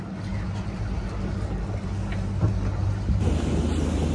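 Motorboat engine running with a steady low drone. About three and a half seconds in it changes to the engine, wind and water rush of a boat moving across open water.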